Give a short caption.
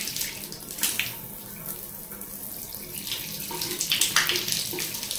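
Shower water running steadily and splashing onto a hand and a tiled floor, with uneven spatters throughout.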